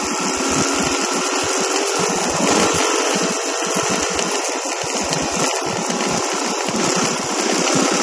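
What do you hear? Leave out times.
Dirt bike engine running while riding, with a steady hiss over it; the engine note wavers slightly.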